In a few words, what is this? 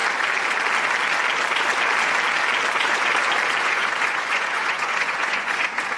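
applause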